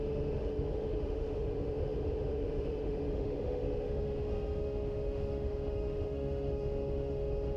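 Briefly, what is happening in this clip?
Sportbike engine through an aftermarket SC-Project exhaust, holding a steady cruising note whose pitch sinks slowly as the bike eases off.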